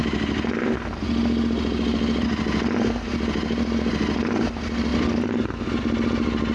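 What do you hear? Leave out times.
Royal Enfield Interceptor 650's parallel-twin engine running through twin AEW TE102 stainless steel megaphone silencers with the DB killer baffles removed, as a straight pass-through. It idles steadily.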